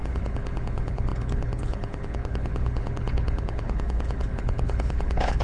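Steady low electrical hum and static hiss with a fast, even ticking, the noise floor of a recording microphone; a brief louder scratchy noise near the end.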